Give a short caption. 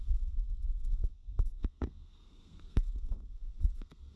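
The Waddon Engine, a stationary steam engine, running.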